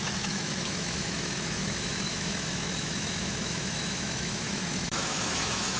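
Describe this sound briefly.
Steady low drone of shop machinery, like an engine idling.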